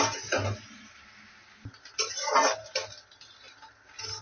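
A spatula scraping and clattering against a metal kadai while chopped onions are stirred and fried in butter. It comes in a few separate strokes about a second apart, with quiet gaps between them.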